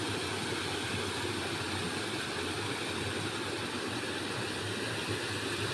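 Water spilling over a low concrete weir into a shallow river: a steady rushing noise.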